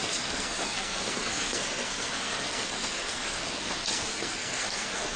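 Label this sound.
rain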